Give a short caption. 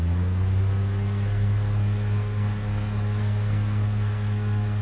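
Sekai 6-inch desk fan (model HDO 615S, 20 W) switched on with a click.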